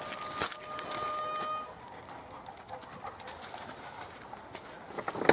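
A fox-hunting horn held on one long steady note for about two seconds, the huntsman calling the hounds in. Footsteps on grass and leaves, with a burst of louder scuffing near the end.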